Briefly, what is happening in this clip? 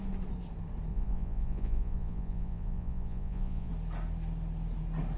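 Bus engine heard from inside the bus.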